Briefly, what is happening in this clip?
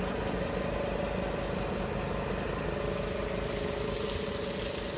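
A John Deere tractor's diesel engine runs steadily, driving a slurry tanker's vacuum pump through the PTO, with a steady whine in the mix.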